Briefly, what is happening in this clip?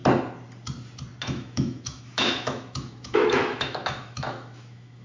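Tap water running and splashing into a steel bowl as a bunch of fenugreek leaves is rinsed by hand.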